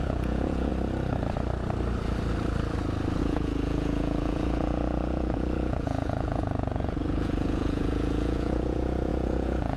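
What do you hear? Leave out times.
ATV (quad) engine running as it is ridden, its pitch rising and falling with the throttle.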